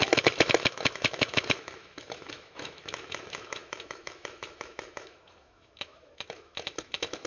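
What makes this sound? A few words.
paintball marker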